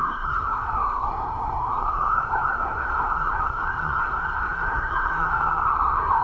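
Police-style siren wailing: its pitch falls slowly, rises again with a quick warble, holds high, then falls slowly once more. A low rumble runs underneath, and a few sharp taps come near the end.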